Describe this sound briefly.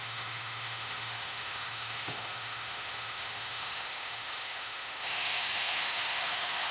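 Chopped banana flower frying in hot oil in a steel pot.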